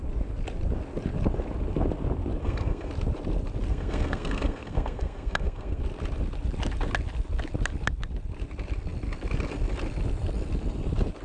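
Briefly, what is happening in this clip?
Wind rushing over the microphone of a camera carried on a mountain bike running down a bike-park trail, with a steady rumble and frequent sharp knocks and rattles over rough ground.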